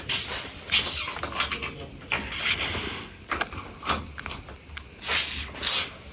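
Scattered light clicks, knocks and rustling at irregular intervals: handling noise as an electric clothes iron is plugged into a wall socket.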